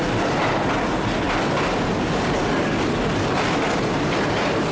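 New York City subway train running through the station: a loud, steady rumble with irregular wheel clatter.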